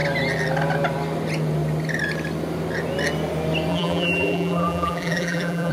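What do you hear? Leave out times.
Birds chirping and whistling in short, scattered high calls, some sliding in pitch, over a steady low hum.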